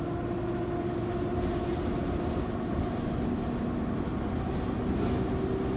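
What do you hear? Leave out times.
Mercedes-Benz Citaro G articulated bus with its OM457 diesel and ZF Ecomat 6HP automatic gearbox running in the top gears (fifth and sixth): a steady engine drone with a gearbox whine rising slowly in pitch as the bus gathers speed.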